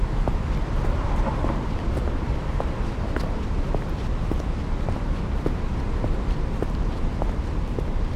river Spree canal, Unterwasserstraße, Berlin, Germany - night, water fall, walking
river flows in the opposite direction here, night crows
Sonopoetic paths Berlin
3 September 2015